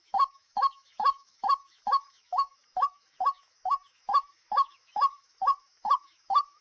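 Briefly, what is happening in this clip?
White-breasted waterhen calling.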